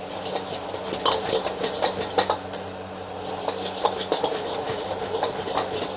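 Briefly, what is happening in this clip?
Fried rice being stirred and tossed in a wok: a utensil scraping and knocking against the pan in quick, irregular strokes.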